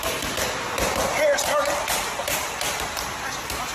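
Boxing gloves smacking into focus mitts in a quick run of punches, several sharp slaps a second, about fifteen in all.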